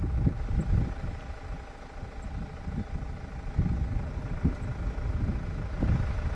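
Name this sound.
typing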